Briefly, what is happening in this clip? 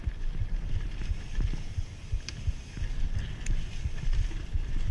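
Mountain bike descending a rough dirt trail at speed: a constant uneven rumble of tyres and bike over the ground, with frequent rattles and knocks over bumps.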